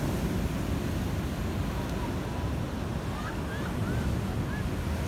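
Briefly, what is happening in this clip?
Black Sea storm surf: big waves breaking and washing up a pebble beach, a steady heavy rumble of water.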